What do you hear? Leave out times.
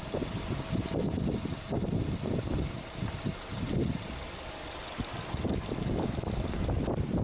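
Subaru Legacy Touring Wagon 2.0GT's EJ20 turbocharged flat-four engine idling, an uneven low rumble.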